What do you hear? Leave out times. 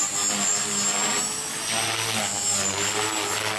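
ALIGN T-REX 450 PRO electric RC helicopter flying: a continuous high-pitched whine from its brushless motor and drive gears, with the rotor buzz underneath, wavering up and down in pitch as the helicopter manoeuvres.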